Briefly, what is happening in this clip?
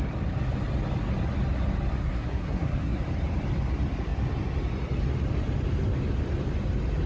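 Steady low road and engine noise heard from inside a moving car on a highway.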